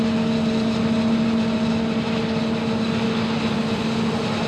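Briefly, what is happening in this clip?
New Holland FR9060 forage harvester chopping maize, with a Volvo tipper truck driving alongside under the spout.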